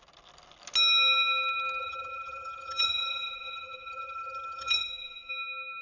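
A clock's bell struck three times by its hammer, about two seconds apart. Each strike rings on and slowly dies away.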